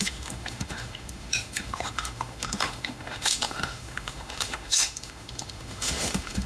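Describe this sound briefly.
Close-miked chewing and biting on spicy rabbit head, with many irregular small crunches and wet mouth clicks. The meat has gone dry and chewy.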